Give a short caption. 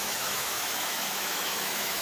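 Shark upright vacuum cleaner running steadily as it is pushed over carpet, sucking up dry soil: an even airflow noise with a steady low hum underneath.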